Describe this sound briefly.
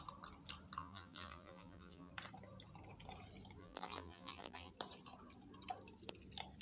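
Crickets trilling steadily as one continuous high chirring. Over it come scattered short clicks and smacks from a pitbull puppy chewing and licking its raw food close to the microphone.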